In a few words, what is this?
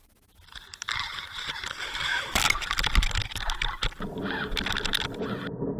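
underwater camera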